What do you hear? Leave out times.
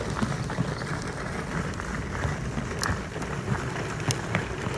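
Plastic wheels of a toddler's push walker rolling across a hardwood gym floor: a steady rumble with scattered small clicks and knocks.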